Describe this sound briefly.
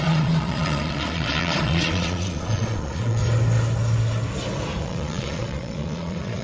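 Airliner passing low overhead on its landing approach.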